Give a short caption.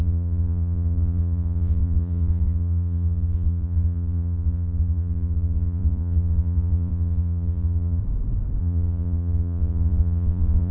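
Steady low wind and road rumble on a moving vehicle's camera microphone, with no distinct engine note.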